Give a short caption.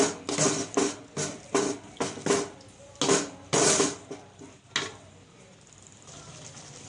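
A steel spoon stirring and scraping thick curry paste in an aluminium pot.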